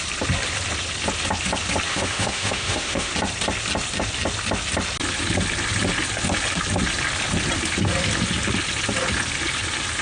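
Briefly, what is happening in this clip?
Kitchen knife cutting through shallots and chillies onto a wooden cutting board.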